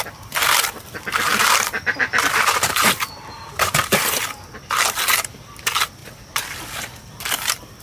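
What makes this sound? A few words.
concrete float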